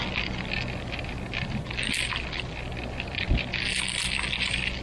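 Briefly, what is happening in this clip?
Ride noise inside a moving gondola cable car cabin: a steady low hum with scattered light clicks and rattles and a few soft thumps.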